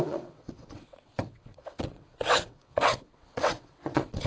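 Small cardboard card packs being slid out of their box and set down and shuffled on a tabletop: a quick series of short scrapes and taps, the loudest right at the start.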